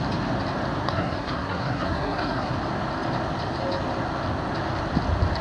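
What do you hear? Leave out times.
Steady rushing noise with a low rumble underneath, and faint brief high-pitched squeaks scattered through it.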